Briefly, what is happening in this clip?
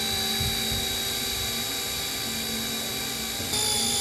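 A small homemade remote-control helicopter's motor and rotor whining steadily in flight, the pitch wavering as it manoeuvres and jumping abruptly several times.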